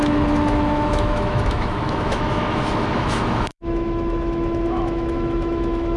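Feller buncher's diesel engine and hydraulics running steadily, heard from inside the cab, with a constant whine over the engine noise. The sound breaks off for an instant about three and a half seconds in and carries on at a slightly higher pitch.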